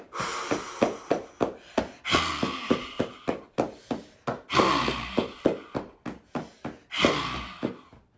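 A woman beating her chest with her hands in quick thumps, about four a second, while breathing out hard in four long, noisy 'haa' breaths, in a qigong purging exercise for the lungs. The thumping thins out near the end.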